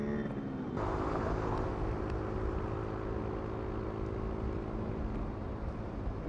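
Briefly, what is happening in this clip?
KTM Duke 250's single-cylinder engine under the rider, pulling away with its pitch climbing through the revs.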